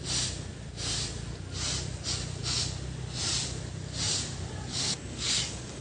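Short hand broom sweeping a bare earth yard: a steady run of brisk swishes, about ten strokes at roughly one every 0.7 seconds.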